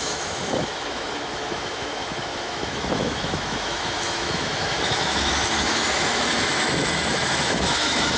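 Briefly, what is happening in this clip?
Great Western Railway diesel multiple unit's underfloor engines running as the train departs.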